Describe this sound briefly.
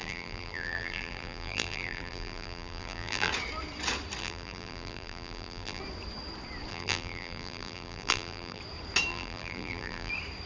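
Machete chopping into bamboo stems: sharp single chops at irregular intervals, some in quick pairs. A steady high insect drone and a few bird chirps run underneath.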